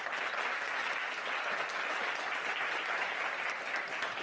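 Audience applauding steadily, a dense patter of many hands clapping that begins to die down near the end.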